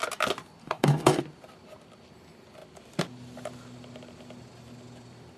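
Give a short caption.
Hands working a leather holster and its small metal buckle and strap at a workbench: scattered clicks and clinks of metal and tools, with leather rubbing.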